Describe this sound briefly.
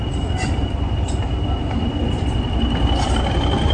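Diesel locomotive and train running through a station.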